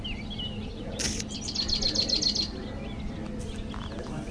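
Small birds chirping, with a fast trill of repeated high notes lasting about a second and a half, starting just over a second in.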